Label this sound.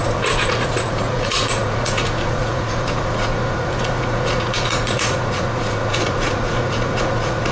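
handling noise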